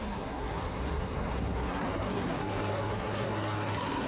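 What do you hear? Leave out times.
Steady city street traffic noise with a low hum of vehicles and a few faint clicks.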